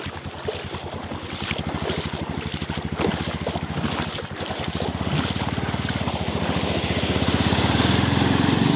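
Motorcycle engine running as the bike rides through a stream, with water splashing. The engine grows louder from about halfway through, with more splashing hiss near the end, then eases off just before the end.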